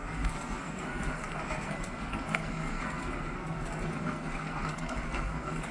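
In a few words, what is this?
ambient noise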